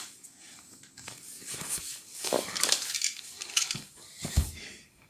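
Handling and movement noise: scattered rustles and light clicks, with a soft low thump about four seconds in.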